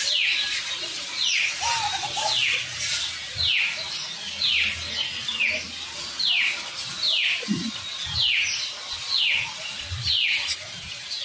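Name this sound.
bird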